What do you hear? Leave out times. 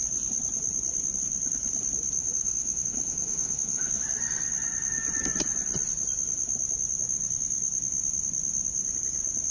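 White-breasted waterhen calls.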